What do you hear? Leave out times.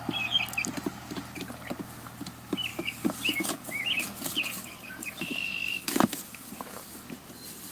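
Young chickens giving soft, short chirps in scattered clusters, with many light clicks and rustles of the birds scratching, pecking and moving about on grass and in a plastic crate.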